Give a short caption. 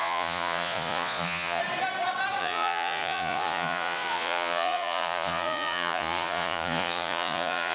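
Crowd chatter echoing in a school gym, with a basketball bouncing on the hardwood court in short knocks throughout.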